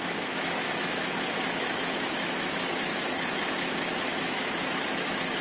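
Cummins diesel engine of a 1930 Moore Speedcrane running steadily, heard close up beside the engine.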